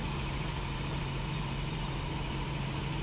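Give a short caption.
Helicopter in flight: a steady, unchanging drone of engine and rotor, with a strong low hum and a fainter, higher steady whine.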